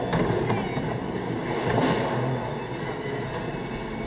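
Steady rumbling background noise of a bowling alley, with a couple of faint knocks about a third of a second and two seconds in.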